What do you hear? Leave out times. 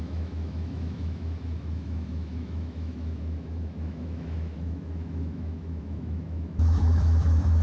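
The 1,000 hp 35 Fountain performance boat's big-block inboard engines running under way, a steady low pulsing exhaust rumble with water and wind noise.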